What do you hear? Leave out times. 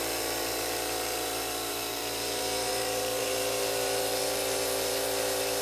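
Homemade double-acting engine built from scrap, running steadily on the workbench with a constant high mechanical whine.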